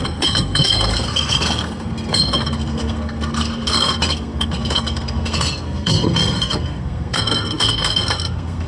Northwest Berkeley, Berkeley, CA, USA - Berkeley - recycling center
recycling center ambience ..... beer bottles recycling worth of $10.46
21 May 2014, ~13:00